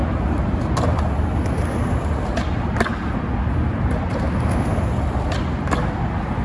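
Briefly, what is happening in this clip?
Skateboard wheels rolling on rough asphalt, a steady rumble, with frequent sharp clacks of the board on the ground from tail pops and landings.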